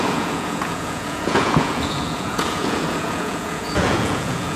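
Tennis balls struck by rackets in a rally at the net, about five sharp hits a second or so apart, over a steady background noise in an indoor tennis hall.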